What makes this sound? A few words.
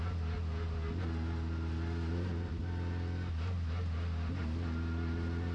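car engine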